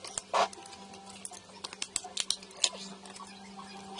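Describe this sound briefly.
A cooked crab's shell snapping and cracking as it is broken apart by hand, in many sharp clicks, with wet, squeaky mouth sounds of sucking and chewing crab meat.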